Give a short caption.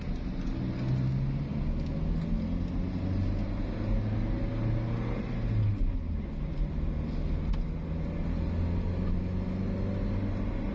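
Car engine and tyre noise heard from inside the cabin while driving.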